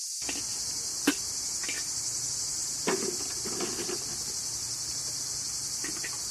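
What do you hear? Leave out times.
Steady high-pitched chorus of insects.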